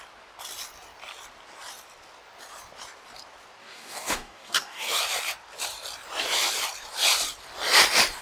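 Footsteps crunching and rustling through dry fallen leaves on a rocky trail. They are faint at first, then from about halfway in come as louder steps, one every second or less.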